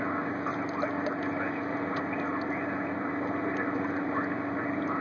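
Lake water splashing and lapping at a boat's side as a striped bass is held in the water by hand for release, with small irregular splashes over a steady low hum from the boat's idling motor.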